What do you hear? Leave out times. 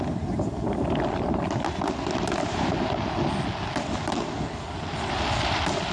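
Fireworks display: aerial shells bursting in a rapid, near-continuous string of sharp bangs.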